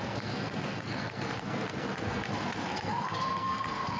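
Game sounds of an indoor basketball match: a ball thudding on the floor and repeated short knocks from play, over a noisy crowd in a large hall. About three seconds in, a steady high note comes in and is held.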